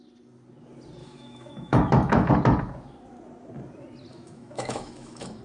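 A rapid run of about five loud knocks in under a second, followed a few seconds later by a single fainter knock, over low room ambience.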